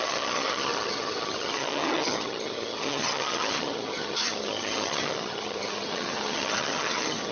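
Electric iron pushed back and forth over a shirt on a padded ironing table, giving rubbing swishes that swell every two to three seconds over a steady low hum.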